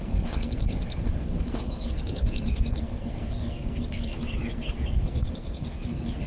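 Birds calling: quick high trills and short down-slurred chirps, repeated several times over a low rumble.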